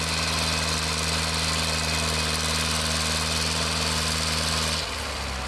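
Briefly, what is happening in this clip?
Diesel farm tractor engines running, revved up and let fall back several times while straining to pull a tractor and trailer stuck in soft soil.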